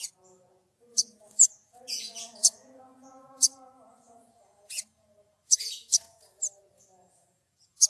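Male sunbird, an olive-backed sunbird (kolibri ninja), giving loud, sharp, high-pitched chirps about ten times at irregular intervals. A fainter lower voice carries on underneath.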